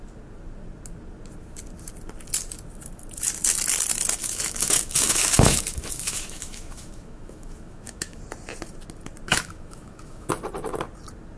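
Plastic wrapping being torn and crinkled off a tub of putty for a few seconds, with one sharp snap near the middle as the loudest sound. A few lighter clicks and rustles follow as the tub is opened.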